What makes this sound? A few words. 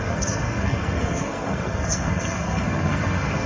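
jet airliner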